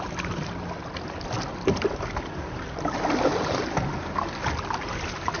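Water sloshing and gurgling along a boat's hull, heard from underwater, with scattered small clicks and pops.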